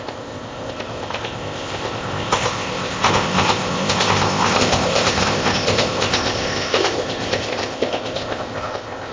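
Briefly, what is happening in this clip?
A three-car JR Shikoku 2700 series diesel express train passing.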